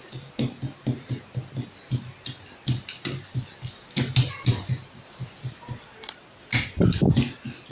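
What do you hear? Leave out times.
Oiled hands patting and pressing msemmen dough thin on a granite countertop.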